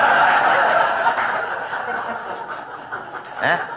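Audience laughing together, loudest at the start and dying away over about three seconds; a short voice sound comes near the end.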